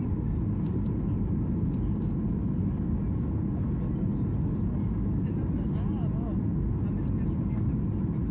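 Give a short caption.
Cabin noise of a Ryanair Boeing 737 on final approach: a loud, steady low drone of engines and airflow heard from a window seat over the wing.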